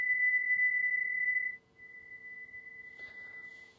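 The same high pure test tone played twice: first loud for nearly two seconds, then, after a brief gap, much quieter for about two seconds. This is a loudness-pitch demonstration: although both tones have the identical frequency, the quieter one tends to be heard as slightly lower in pitch.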